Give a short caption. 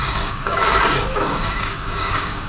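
A ladle stirring thick simmering lentil dal in a pressure cooker pot, scraping against the pot in a string of short, irregular rasping strokes.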